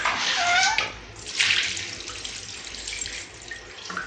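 Water poured from a plastic mug splashing over a baby and onto a tiled floor, loudest about one and a half seconds in. A baby gives a brief high-pitched vocal sound near the start.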